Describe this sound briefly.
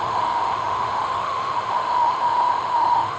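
Steady road and wind noise of a car driving, recorded from the car.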